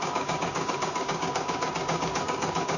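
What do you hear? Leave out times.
CNY E900 portable embroidery machine stitching a design: the needle runs at a fast, even rate while the embroidery unit moves the hoop under it.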